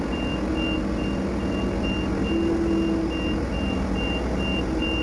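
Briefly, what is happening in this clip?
A Liebherr LTM 1800 mobile crane's diesel engine running under load while the boom slews, with steady hums that shift in pitch.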